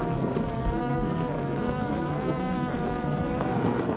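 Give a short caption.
Parrot Disco fixed-wing drone in flight: its electric motor and propeller hum a steady tone that wavers slightly in pitch, over the rumble of wind on the microphone.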